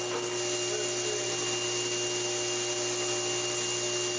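Table saw with a Micro-Kerf40 blade running with no load: a steady whine over a low hum as the blade spins freely.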